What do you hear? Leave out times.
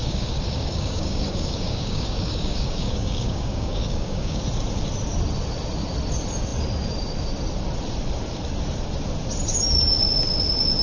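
A small songbird singing.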